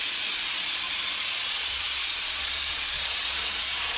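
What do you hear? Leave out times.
Steam cleaner hissing steadily as its floor nozzle is worked over a hard floor, with scattered light clicks and knocks from the nozzle and wand.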